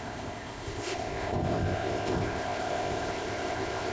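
Industrial machinery running with a steady hum and a fixed whine that grows louder after about a second, with one sharp knock about one and a half seconds in.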